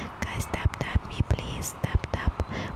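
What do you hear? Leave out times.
ASMR whispering close to a microphone, with many short, sharp mouth clicks and lip smacks throughout.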